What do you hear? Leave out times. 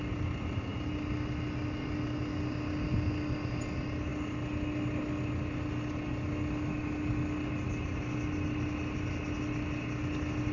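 Steady mechanical hum of a machine or engine running without change, one low tone held throughout.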